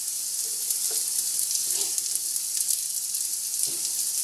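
Diced onion sizzling in butter and olive oil in a nonstick frying pan over medium heat: a steady frying hiss. A few faint scrapes of a wooden spoon stirring, one near the end.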